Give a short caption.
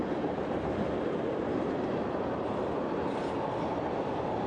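Freight train passing close by.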